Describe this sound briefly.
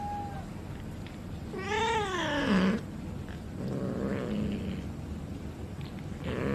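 Cats yowling.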